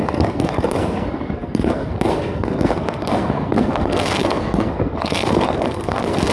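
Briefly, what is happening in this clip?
Many fireworks going off at once: bangs and pops in close succession, with no pause.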